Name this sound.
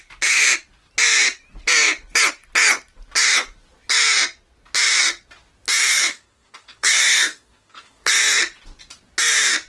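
crow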